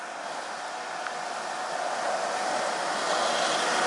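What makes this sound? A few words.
freight train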